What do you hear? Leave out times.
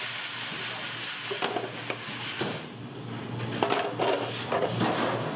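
Bakery kitchen work: a steady machine hum under scattered, irregular knocks and clatter.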